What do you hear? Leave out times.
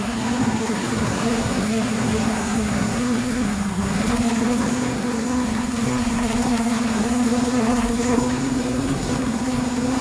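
DJI Mavic quadcopter's motors and propellers whining steadily in flight, a loud hum with many overtones.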